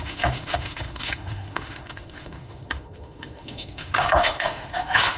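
Knife cutting through crisp roast pork belly crackling on a wooden board: a run of sharp crunches and cracks, scattered at first, then thicker and loudest over the last second and a half, with the light clink of metal tongs and knife.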